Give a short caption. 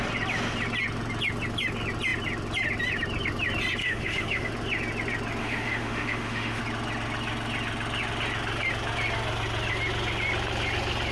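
A flock of two-week-old meat chicks peeping constantly in short, high, falling peeps, over the steady low hum of a compact tractor's engine.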